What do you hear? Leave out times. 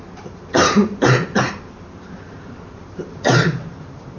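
A person coughing: three coughs in quick succession.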